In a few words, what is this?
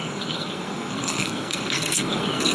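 spray bottle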